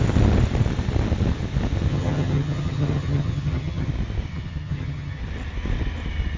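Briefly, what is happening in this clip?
Triumph Tiger 955i's three-cylinder engine running on a downhill ride, largely buried under wind buffeting the microphone.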